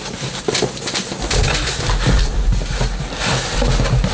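Cardboard and clear plastic wrap rustling and scraping as a plastic-wrapped box is pulled out of a cardboard shipping carton, with irregular knocks and bumps.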